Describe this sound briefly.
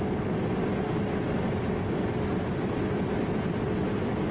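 Boeing 787-8 airliner, an even, unchanging rumble with a steady hum running through it.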